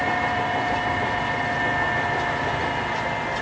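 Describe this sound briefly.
JR Shikoku 2000 series diesel railcar with its Komatsu SA6D125H engine on the exhaust brake, heard from inside the car as it slows: a steady whine that slowly falls in pitch.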